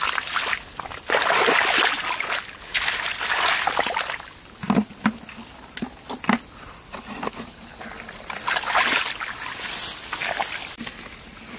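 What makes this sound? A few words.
water splashing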